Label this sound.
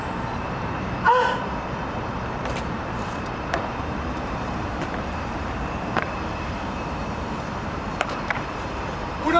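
drill commands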